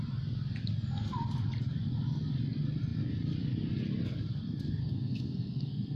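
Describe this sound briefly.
Steady low outdoor rumble.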